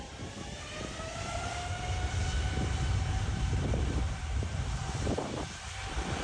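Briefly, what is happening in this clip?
Boeing 747-8F's four GEnx jet engines at takeoff thrust.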